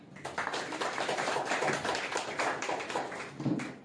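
Small audience clapping in a room, starting about half a second in and fading near the end, with a short low thud near the end.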